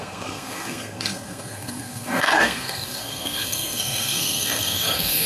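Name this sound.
baby monkey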